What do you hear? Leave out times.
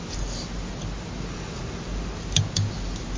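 Fly-tying handling noises at a vise.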